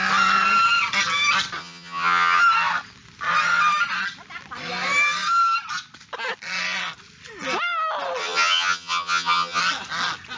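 White domestic geese honking loudly and repeatedly in bouts, several calls close together with short pauses between them.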